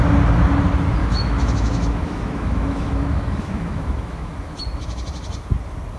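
Low rumble and steady hum of a distant Class 158 diesel multiple unit approaching, growing fainter and the hum dying away about halfway through. A small bird twice gives a short chirp followed by a quick trill.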